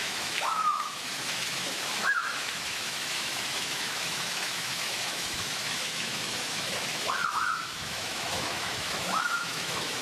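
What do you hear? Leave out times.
Heavy rain falling steadily and splashing on wet paving and ground, with four short high cries from children breaking through it.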